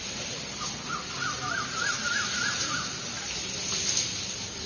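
A bird calling: a thin, quavering whistle that wavers rapidly up and down for about two seconds, starting about a second in, over a steady background hiss.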